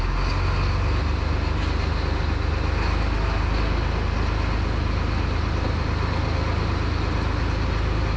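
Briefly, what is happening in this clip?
Chenglong 375 tractor truck's diesel engine running at low speed, heard from inside the cab as a steady low drone.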